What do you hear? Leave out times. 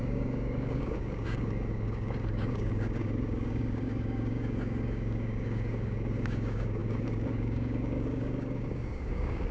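Big adventure motorcycle's engine running at steady speed on a gravel road, with wind and road rumble.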